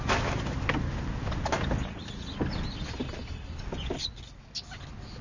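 A troop of long-tailed macaques: high, thin squeaks and a few light clicks over a steady low background hum, with a short wavering call near the end.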